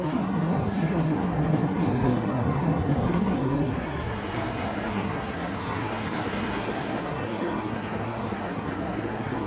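Steady rumble of riding aboard a tram. About three and a half seconds in it gives way to a quieter, even noise of street traffic at a tram stop.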